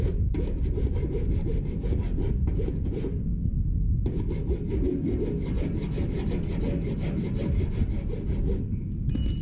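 Rapid rhythmic rasping strokes, like sawing or scraping, over a steady low rumble. The strokes break off briefly about three and a half seconds in, and a short high-pitched chirp sounds near the end.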